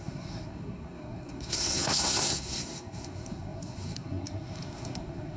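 A brief scraping rustle of paper, about one and a half seconds in, as a steel ruler is shifted across a sheet of paper, followed by a few faint pencil-and-ruler clicks.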